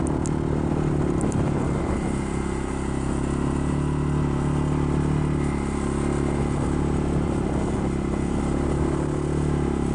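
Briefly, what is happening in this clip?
ATV engine running steadily while riding.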